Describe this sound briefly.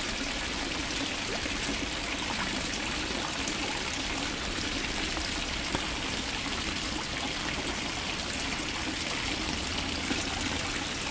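Water fountain splashing and trickling steadily into water.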